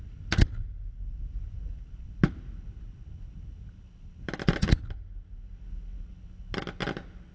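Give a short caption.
Aerial fireworks shells going off.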